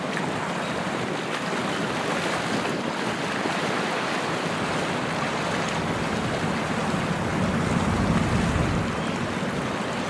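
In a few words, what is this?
wind and waves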